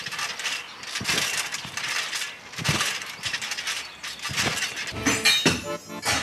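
Trampoline mat thumping as a child bounces, about one thump every second and a half, over a steady rustling noise. Near the end, dishes clink and clatter.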